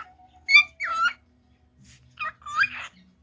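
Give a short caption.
Male cockatiel singing, calling to its mate.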